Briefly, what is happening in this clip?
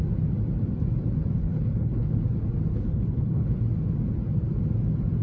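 Boeing 737-800's CFM56 jet engines at takeoff thrust with the runway rumble of the takeoff roll, heard inside the cabin: a loud, steady, deep rumble.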